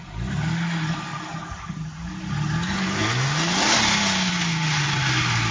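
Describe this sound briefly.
Jeep Wrangler engine revving up and down several times as the Jeep works to climb out of a deep rut.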